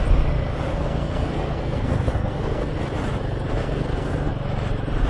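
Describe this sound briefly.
Royal Enfield Himalayan 450's single-cylinder engine running steadily while riding a rough off-road trail, with scattered knocks and rattles over the bumps.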